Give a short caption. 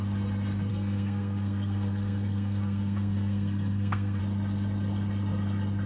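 Toshiba top-load washing machine starting its spin cycle and draining.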